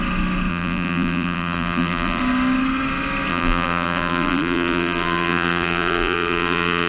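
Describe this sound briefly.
Yamaha R6's 600cc inline-four engine heard from on board at track speed, climbing in pitch as it accelerates.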